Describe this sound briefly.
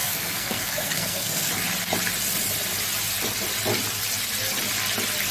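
Prawns sizzling steadily in hot mustard oil in an aluminium kadai, with a few light knocks of a wooden spatula against the pan as the prawns are lifted out.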